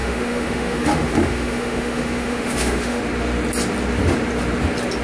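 Close-miked eating sounds: egg noodles (pancit canton) slurped into the mouth and chewed, with a few short wet smacks and clicks. A steady low hum runs underneath.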